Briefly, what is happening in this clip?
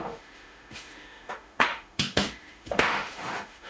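Metal hand tools clinking and clattering in an irregular string of sharp knocks as they are rummaged through and picked up, while the right-sized 17 tool is sought.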